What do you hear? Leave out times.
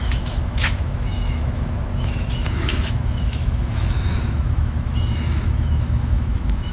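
Birds chirping in the background.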